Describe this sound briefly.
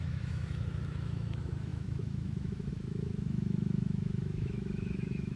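A small engine running with a low, steady pulsing drone.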